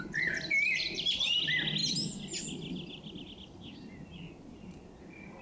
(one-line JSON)
{"title": "Mont-Saint-Guibert, Belgique - Blackbird", "date": "2016-05-26 20:40:00", "description": "In the cemetery of Mont-Saint-Guibert, a blackbird is giving a beautiful concert. Trains are omnipresent near everywhere in this small city.", "latitude": "50.64", "longitude": "4.61", "altitude": "81", "timezone": "Europe/Brussels"}